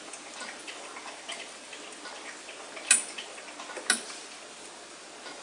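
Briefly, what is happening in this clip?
Knitting needles clicking against each other as stitches are worked.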